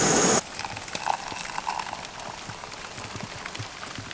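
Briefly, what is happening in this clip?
Rain pattering.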